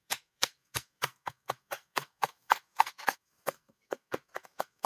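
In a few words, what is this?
tool strikes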